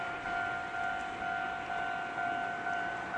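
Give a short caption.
Railway level crossing alarm ringing steadily.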